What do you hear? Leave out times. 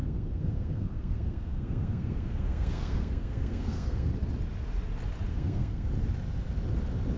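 Strong wind on the microphone of a moving motorcycle, a steady low rumble, with the bike's engine and road noise under it.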